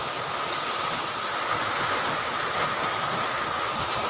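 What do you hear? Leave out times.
Light rain falling steadily on leaves and plants, an even hiss of drizzle.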